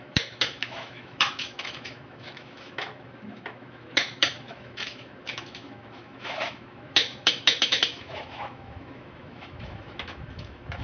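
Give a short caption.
Sharp metallic clicks and clinks from a long torque wrench and its socket working the cylinder head bolts of a Mitsubishi 4D34 diesel engine. They come irregularly, with a quick run of clicks late on, as the head bolts are torqued down.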